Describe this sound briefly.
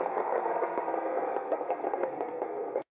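1929 Scott Power Plus two-stroke twin motorcycle accelerating toward the listener, its pitch climbing.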